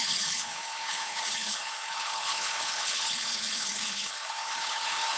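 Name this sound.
power tool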